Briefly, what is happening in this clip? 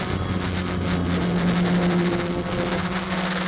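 DJI multirotor drone's electric motors and propellers buzzing in flight, heard close up from a camera mounted on the drone, the hum shifting in pitch several times as it manoeuvres.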